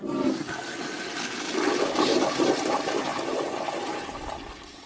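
A toilet flushing: a rush of water that builds over the first couple of seconds and then drains away, fading out near the end.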